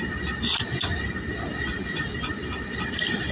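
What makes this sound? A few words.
scissors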